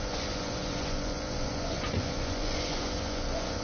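Steady low electrical hum and hiss of a radio recording in a pause between spoken lines, with one short faint sound about two seconds in.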